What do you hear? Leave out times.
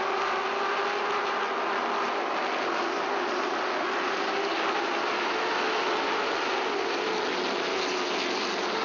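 A field of race trucks' V8 engines running at speed around a short asphalt oval, several engines at once, their pitches wavering up and down as they circle.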